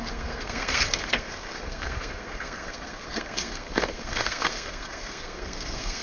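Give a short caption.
Bicycle ridden over a bumpy grass track: a steady low rumble of tyres and wind, with scattered clicks and rattles from the bike.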